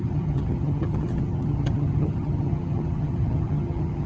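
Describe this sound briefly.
Car driving at steady speed, heard from inside the cabin: a continuous low engine and tyre rumble on the road.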